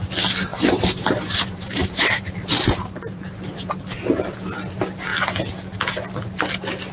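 Handling noise from a nylon backpack as a soft ballistic panel is worked out of its back sleeve: a run of short rustles and fabric scrapes, with one light knock about three seconds in.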